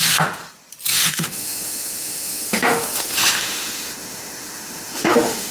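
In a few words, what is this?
knife chopping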